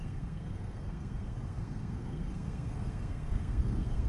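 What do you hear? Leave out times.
Street noise: a steady, dense low rumble with brief high-pitched squeals scattered through it.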